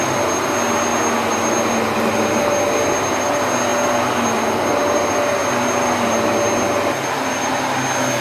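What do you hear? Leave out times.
Vacuum cleaner running steadily, a drone with a few steady tones in it.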